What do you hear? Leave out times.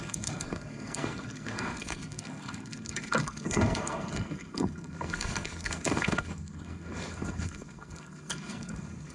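Handling noises in a fishing kayak as a small bass is reeled in on a spinning rod and landed by hand: scattered clicks and knocks of reel, rod and hull.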